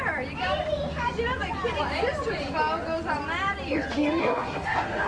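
Several children chattering and calling out over one another, high voices overlapping so that no words stand out, with a low steady hum underneath.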